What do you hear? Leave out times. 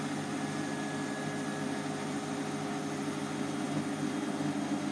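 Hotpoint NSWM 843C front-loading washing machine with an inverter motor, spinning its drum steadily on the final spin at 1200 rpm. It makes a constant, even hum and rush with no change in speed.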